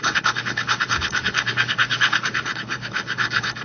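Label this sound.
scratch ticket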